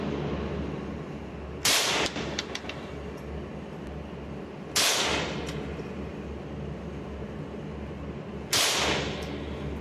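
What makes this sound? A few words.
gunshot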